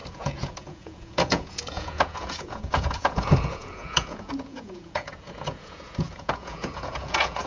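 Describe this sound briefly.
Plastic back cover of an LCD monitor being pried off: irregular clicks and knocks as its retaining clips snap loose and the plastic shell is handled.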